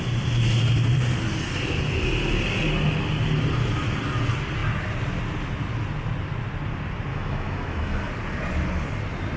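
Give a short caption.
City street traffic.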